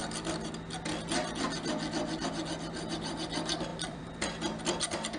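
A thin metal wire held against a resin shifter knob spinning on a Nova Galaxi DVR wood lathe, making a steady rasping scrape over the lathe's steady hum. The scraping drops out briefly near the end.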